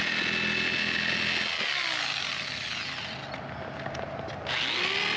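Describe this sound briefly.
Corded Skil jigsaw cutting through a shuttle bus's fiberglass roof, run in four separate cuts.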